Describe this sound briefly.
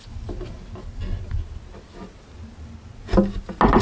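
Scattered sharp clicks and knocks with some light rubbing as the wooden handle, side plates and screws of a hand saw are fitted together.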